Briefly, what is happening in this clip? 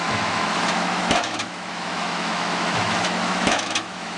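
Rapid impact compactor on a wheel loader pounding the ground.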